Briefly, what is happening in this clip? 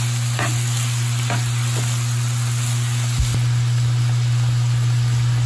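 Squid and thin-sliced pork belly stir-frying in a pan: steady sizzling with a few sharp clicks of a metal spoon against the pan as it is stirred.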